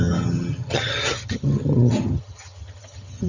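A man's voice making drawn-out hesitation sounds between words, with a short click at the start.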